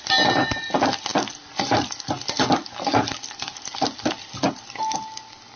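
Metal spoon stirring and knocking against a pan of sizzling tempering (onions and spices frying in oil), a quick irregular run of clinks and crackles that eases off about four and a half seconds in.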